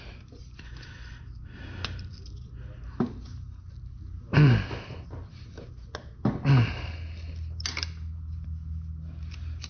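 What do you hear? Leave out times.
A hooked seal-puller pick clicking and scraping against the metal-cased countershaft seal and the aluminium engine case of a KTM 300 XC-W two-stroke as it is worked around the seal to pry it loose.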